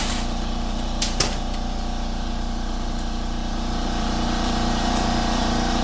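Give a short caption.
Short bursts of a pneumatic tool running the transmission pump's 8 mm bolts, each burst separate with pauses between.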